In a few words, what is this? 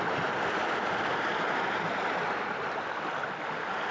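waves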